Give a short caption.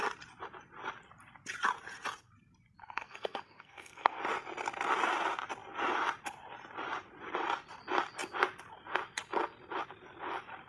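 Reshaped ice coated in matcha powder being bitten and chewed in big bites: rapid, sharp crunching of hard ice between the teeth.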